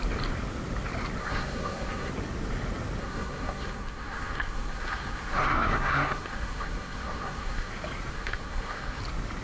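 Sea water lapping and sloshing against a small wooden outrigger canoe, over a steady low rumble of wind, with a few light knocks and clicks. There is a brief louder rush about five seconds in.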